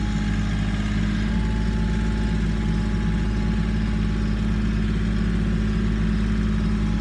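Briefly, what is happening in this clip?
Compact tractor engine running steadily, a low even hum.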